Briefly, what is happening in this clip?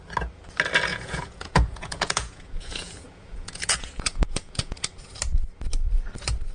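Close-up rustling and clicking of pet-treat packaging: a plastic storage box of dry treats being handled and a resealable pouch of freeze-dried treats being crinkled. Dense runs of sharp clicks and rustles come in bursts with short pauses between.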